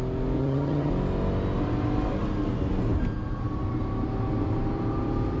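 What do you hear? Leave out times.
A Tata Punch's 1.2-litre naturally aspirated three-cylinder petrol engine heard from inside the cabin, pulling under acceleration with its note slowly rising.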